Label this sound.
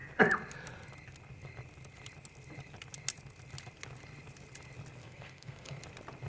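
cough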